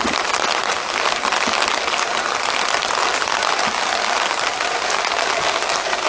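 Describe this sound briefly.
Steady rain falling, a dense patter of close drops.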